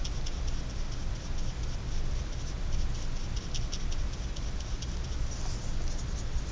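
Small watercolour brush dabbing and stroking on paper, making runs of quick, light scratches over a steady low hum.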